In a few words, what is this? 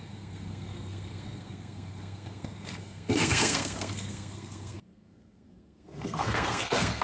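cat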